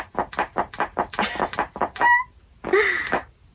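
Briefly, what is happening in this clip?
Plush bunny hat with air-pump paws being squeezed to make its floppy ears flap up.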